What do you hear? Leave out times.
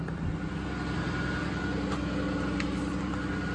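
6.7-litre Cummins turbo-diesel in a Ram 5500 idling steadily.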